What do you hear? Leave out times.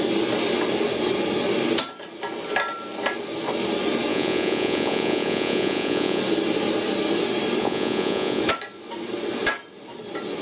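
Blacksmith's hammer striking hot steel on an anvil, repeated blows on the tow-ball hardy swage, over a steady rushing noise. The sound breaks off briefly a few times.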